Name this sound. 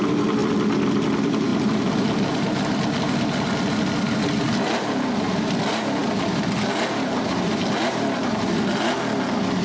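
racing car engine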